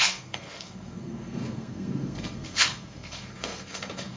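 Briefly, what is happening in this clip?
White paper being folded, rolled and pinched by hand: a faint rustle with about four sharp crackles of creasing paper.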